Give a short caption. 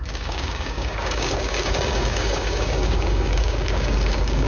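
Syrup poured from a small saucepan over a dish of crisp rolled baklava: a faint, steady crackling hiss as the syrup lands on and soaks into the pastry.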